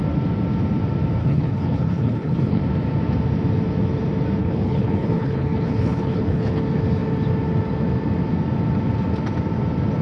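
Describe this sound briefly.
Airliner cabin noise on approach: a steady roar of jet engines and airflow with a steady engine whine running through it. A few faint clicks.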